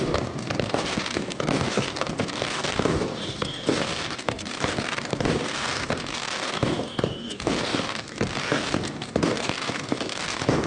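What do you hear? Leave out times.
Consumer fountain firework (1.4G, UN0336) burning: a continuous hissing spray of sparks thick with crackling pops.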